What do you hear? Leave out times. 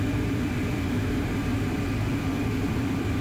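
Detroit Diesel Series 60 12.7-litre inline-six diesel and its variable-geometry turbocharger running under way, heard close up in the engine bay: a loud, steady drone with a thin high turbo whistle.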